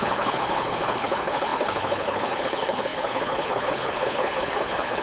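Shantui crawler bulldozer's diesel engine running, with the continuous clatter of its steel tracks as it pushes earth with its blade.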